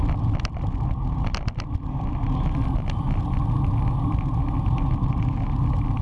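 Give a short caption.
Wind buffeting a bicycle-mounted action camera's microphone at race speed, a steady low rumble with road and tyre noise, broken by scattered sharp clicks.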